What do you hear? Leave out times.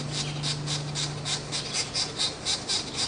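Pileated woodpecker nestlings begging at the nest hole during a feeding.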